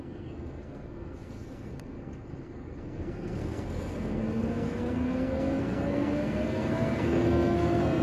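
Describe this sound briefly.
Volvo B7TL double-decker bus heard from the upper deck: a steady low hum.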